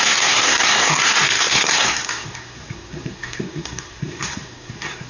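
Lay's Classic potato chip bag being crinkled and handled for about two seconds, then fainter scattered taps and clicks.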